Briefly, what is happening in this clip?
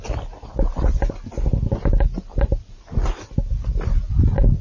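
A hiker's irregular footfalls and scuffs on a rocky, brush-covered mountain trail, mixed with bumps and rubbing on the handheld camera and gear: a steady string of dull knocks with no regular rhythm.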